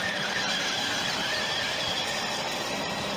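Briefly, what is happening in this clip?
Small electric motor and gears of a toy RC buggy (Adventure Force Burnout Buggy) whining as it drives over grass.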